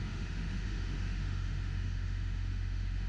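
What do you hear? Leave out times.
Duramax diesel engine swapped into an H2 Hummer, running steadily with a deep, even drone.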